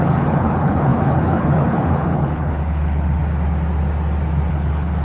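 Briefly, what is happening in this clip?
Boeing 737-700 cabin noise: the steady roar of the CFM56-7B engines and airflow, heard from a passenger seat.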